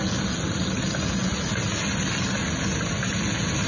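Range hood exhaust fan running with a steady hum over chicken and garlic sizzling in a hot wok. A few light taps come as a wooden spatula stirs the pan.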